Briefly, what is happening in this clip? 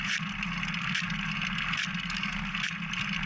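Single-speed bicycle rolling along a trail, heard from a camera mounted on its frame.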